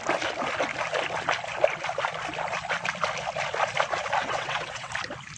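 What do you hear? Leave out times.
Water splashing and sloshing in quick, irregular strokes as a hand scrubs a small plastic toy figure in a bucket of soapy water.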